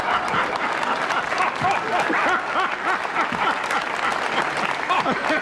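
Studio audience applauding steadily, with many voices mixed into the clapping.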